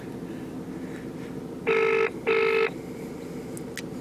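British telephone ringing tone heard down the line by the caller: one double ring, two short buzzing pulses about two seconds in. The number being called has not yet answered.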